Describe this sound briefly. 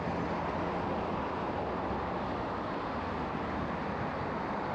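Road traffic heard from a moving bicycle: a steady hiss of road and air noise with motor vehicles passing close.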